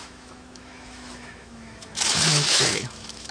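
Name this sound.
paper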